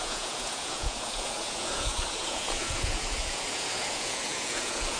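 Small rocky jungle stream running and splashing over boulders: a steady hiss of water, with a few short low thumps around the middle.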